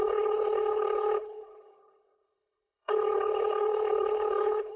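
Telephone-ring sound in a dubstep track: two rings of about a second and a half each, separated by a silent gap of about the same length, each fading briefly as it stops.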